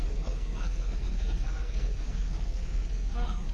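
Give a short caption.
Steady low rumble of a road vehicle driving, heard from inside the vehicle, with voices talking now and then over it.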